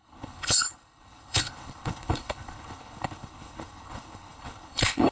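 Metallic clicks of a Zippo lighter's hinged lid. There is a sharp clink with a brief bright ring about half a second in, a smaller click just after, and a loud snap near the end.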